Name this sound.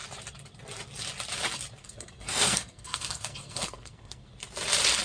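fabric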